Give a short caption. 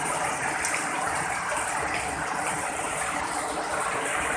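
Heavy rain falling steadily: an even rushing hiss, with a few faint sharp drip ticks now and then.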